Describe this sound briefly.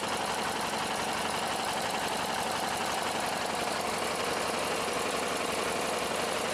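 Briggs & Stratton riding-mower engine running steadily.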